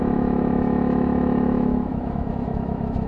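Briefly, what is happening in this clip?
Honda C70's single-cylinder four-stroke engine running through a banana-type aftermarket exhaust, held at a steady speed.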